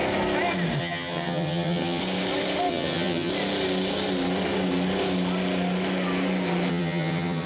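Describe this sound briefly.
Turbocharged diesel engines of light limited super stock pulling tractors running hard at high, steady revs.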